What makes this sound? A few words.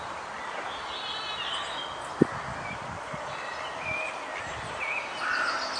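birds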